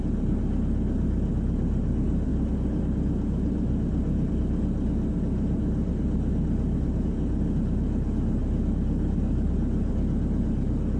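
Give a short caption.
A Volvo EWR150E wheeled excavator's diesel engine runs steadily under working load, heard from inside the cab as a constant low drone while the bucket spreads sand fill.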